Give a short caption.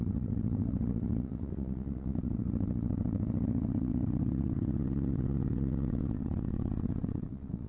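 Triumph Scrambler 1200 XC's parallel-twin engine running at low revs, its pitch rising and falling several times as the rider rolls on and off the throttle.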